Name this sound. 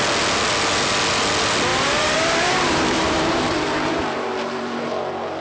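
drag car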